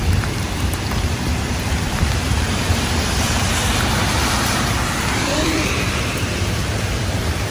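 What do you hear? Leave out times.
Steady heavy rain falling, with a few sharp drop clicks.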